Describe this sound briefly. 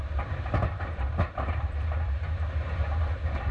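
Subaru Outback driving fast over a dirt race course, heard from a camera mounted outside the car: a steady low rumble of wind and road noise with rattling over the ruts and a few sharp knocks from bumps.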